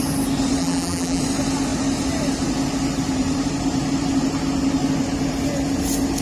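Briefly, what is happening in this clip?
Komatsu PC200-8 excavator's diesel engine running at a steady, even speed with a constant low hum.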